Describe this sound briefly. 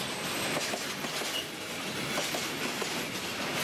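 Freight train of covered hopper wagons rolling past close by: a steady rumble of wheels on rail with irregular clicks over the rail joints.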